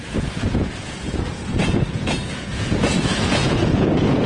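Freight train of grain hopper wagons rolling past on broad-gauge track: a steady wheel-on-rail rumble with repeated clicks and knocks as the wheels pass over rail joints, growing louder about three seconds in.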